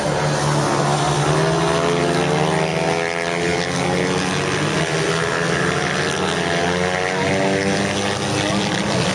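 Several supermoto race motorcycles racing past, their engines loud and overlapping, each rising and falling in pitch as the riders rev through the corner.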